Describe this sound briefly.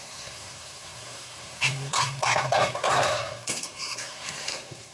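Vegetable sticks frying in oil in a nonstick pan, sizzling steadily while a metal spatula stirs and scrapes through them.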